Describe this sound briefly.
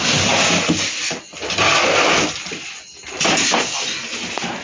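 Cardboard carton and foam packing being handled as a boxed printer is lifted out: rustling and scraping.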